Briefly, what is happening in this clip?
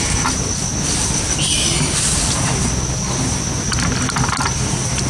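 A steady high-pitched insect drone, with scattered light clicks and snaps of dry twigs as a baby monkey climbs through them.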